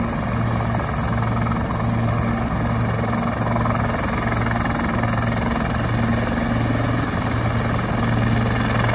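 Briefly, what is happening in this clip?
Sikorsky S-76C helicopter running on the ground, its twin Turbomeca Arriel 2S2 turboshaft engines and turning rotors making a steady, loud drone with a rotor beat. It grows somewhat louder as the helicopter taxis close by.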